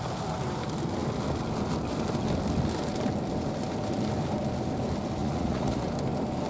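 Steady noise inside a car's cabin while driving in heavy rain: road and engine noise mixed with rain on the glass and body.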